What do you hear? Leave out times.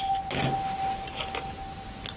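Hands pressing tape down over a strip of black paper tucked into a book's folded pages: soft paper rustles with a few sharp clicks and taps.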